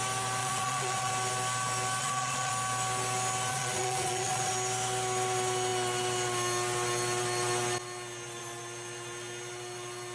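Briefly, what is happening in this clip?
NutriMill Classic electric grain mill running at full speed and grinding whole wheat berries into flour.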